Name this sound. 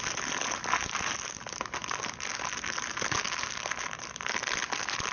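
towel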